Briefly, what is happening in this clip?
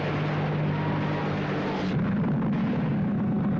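Movie air-raid soundtrack.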